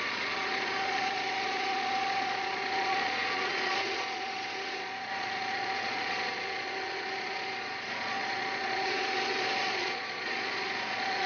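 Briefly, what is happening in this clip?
Bridgeport milling machine cutting a steel plate with an end mill: a steady spindle whine over the hiss of the cut.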